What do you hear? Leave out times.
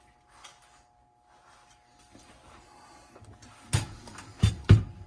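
Handling knocks and clicks on a workbench: a few faint clicks.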